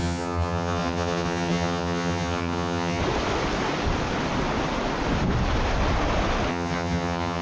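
Wind buffeting the camera microphone, a rushing noise with an uneven, gusty low rumble.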